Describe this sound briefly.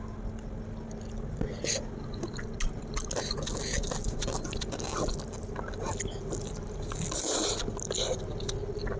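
A person eating river snail curry close to the microphone: chewing and biting, with many short sharp clicks and smacks.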